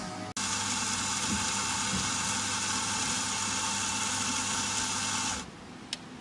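Electric espresso grinder motor running steadily as it grinds coffee into a portafilter. It starts suddenly about half a second in and stops after about five seconds, followed by a single short click.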